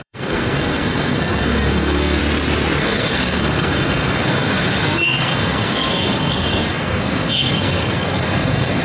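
City street traffic: steady engine and road noise from passing motorcycles and auto-rickshaws, with a low engine rumble about two seconds in. It cuts out completely for a moment just after the start, and several brief high-pitched notes sound in the second half.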